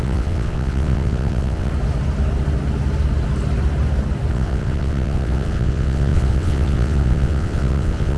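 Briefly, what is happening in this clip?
Inboard diesel engine of an abra water taxi running at a steady cruise, a constant low drone.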